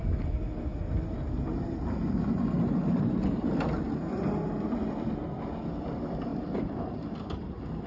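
Small drift kart rolling and sliding across asphalt: a steady scraping rolling noise from its small wheels, with a few sharp clicks.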